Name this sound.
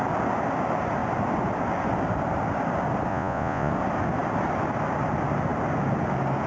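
ambience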